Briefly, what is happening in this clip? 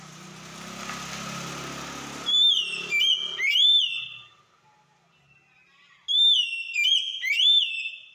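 Oriental magpie-robin singing.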